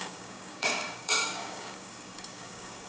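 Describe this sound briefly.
Metal knife and fork against a cut-glass cake plate as a slice of cake is cut and lifted out.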